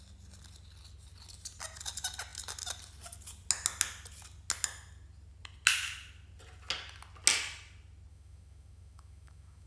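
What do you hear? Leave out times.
Close-up handling of a vinyl zippered pouch and a silver eyeshadow compact.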